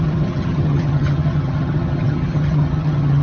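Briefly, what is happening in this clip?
Steady low drone of a mining power shovel's machinery, heard from inside the operator's cab, with a few faint clicks.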